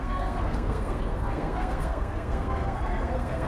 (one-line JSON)
{"title": "IMSS, Blvd A. López Mateos, Obregon, León, Gto., Mexico - Fila para aplicación de la segunda dosis de vacuna contra COVID-19 para adultos mayores de 60 años en el Seguro Social IMSS T1.", "date": "2021-05-31 12:13:00", "description": "The line to get the second dose vaccine to COVID-19 for people over 60 years old at Social Security IMSS T1.\nI made this recording on May 31st, 2021, at 12:13 p.m.\nI used a Tascam DR-05X with its built-in microphones and a Tascam WS-11 windshield.\nOriginal Recording:\nType: Stereo\nEsta grabación la hice el 31 de mayo de 2021 a las 12:13 horas.", "latitude": "21.14", "longitude": "-101.69", "altitude": "1816", "timezone": "America/Mexico_City"}